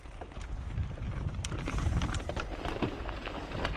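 Mountain bike riding down a rocky, rooty dirt trail: a steady low rumble of tyres over dirt and rock, broken by frequent sharp knocks and clatter from the bike.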